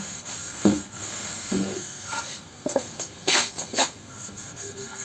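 Oil applicator pad with an abrasive, fleece-like face rubbing Osmo oil into a walnut board: three short wiping strokes about a second apart. Near the middle comes a quick cluster of light clicks and taps from handling.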